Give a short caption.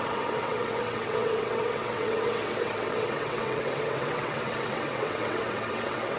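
Şahinler IMAT BC18 vacuum pug mill running: its electric drive and vacuum pump make a steady hum and hiss.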